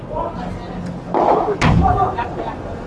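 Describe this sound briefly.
Padel rally.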